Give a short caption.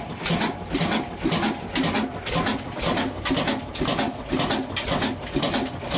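Old Ruston Hornsby stationary diesel engine running steadily with an even, rapid beat.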